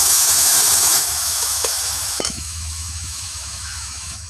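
Boiled dal poured into a hot kadai of fried egg and spices, sizzling loudly for about the first second and then settling to a softer, fading hiss. A single knock sounds about two and a half seconds in.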